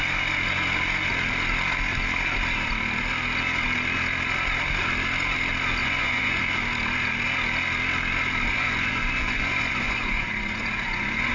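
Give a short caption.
ATV engine running under load as the quad climbs a rocky trail, its revs dipping and picking back up several times.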